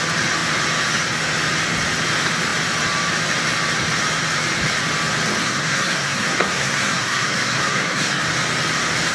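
Small belt-driven thread-cutting machine running steadily: a constant motor-and-belt hum with even mechanical noise over it, and a light metallic click about two-thirds of the way through.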